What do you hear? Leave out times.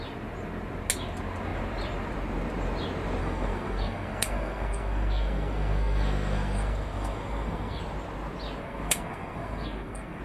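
A motor vehicle passing.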